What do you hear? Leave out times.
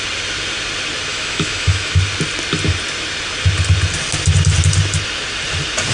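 Typing on a computer keyboard: irregular bursts of short, dull keystrokes.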